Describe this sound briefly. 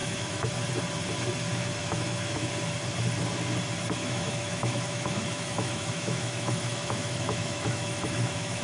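500 W ER11 spindle on a Sienci Mill One CNC running steadily with a constant whine and hum while face-milling a thin layer off a painted wood slice. Scattered sharp ticks sound through the cut.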